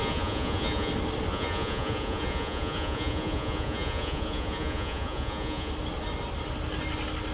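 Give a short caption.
Diesel locomotive running as it draws a maintenance train slowly away, its rumble fading gradually, with a few clicks from the wheels over the yard track.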